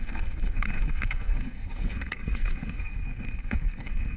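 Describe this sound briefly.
Mountain bike rolling fast down a rough dirt singletrack, heard through a GoPro mounted on the rider: a steady low rumble of tyres and wind buffeting, with frequent sharp clicks and rattles from the bike jolting over roots and bumps.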